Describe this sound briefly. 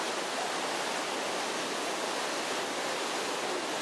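Large waterfall with heavy whitewater plunging over its brink: a steady, even rush of water with little deep rumble.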